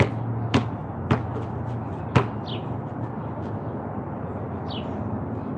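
A basketball bouncing on a concrete slab, four bounces about half a second apart that stop about two seconds in. Short falling bird chirps are heard twice.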